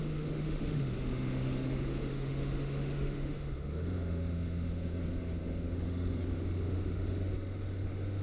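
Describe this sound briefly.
The 1980 Yamaha XS1100 Special's 1100 cc four-cylinder engine pulling the bike along the road.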